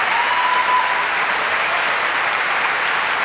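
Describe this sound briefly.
Large audience applauding in a concert hall.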